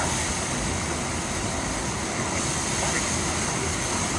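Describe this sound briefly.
Steady rush of churning white water from a man-made standing surf wave.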